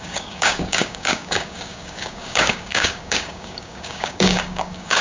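Tarot cards being shuffled and handled on a table: a run of about eight crisp, separate card snaps and slaps at uneven intervals.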